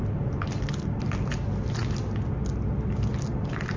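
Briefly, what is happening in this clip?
Silicone spatula mixing softened butter and egg yolk in a glass bowl: soft wet squishing with frequent irregular clicks and taps of the spatula against the glass.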